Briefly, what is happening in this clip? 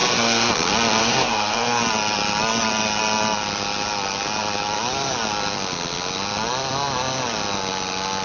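Custom-assembled two-stroke chainsaw running at high revs as its chain cuts into the base of a teak trunk, the engine pitch wavering up and down under the load of the cut.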